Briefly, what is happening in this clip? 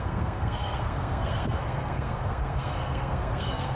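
Small birds chirping and whistling in short high calls, in several spells, over a steady low rumble.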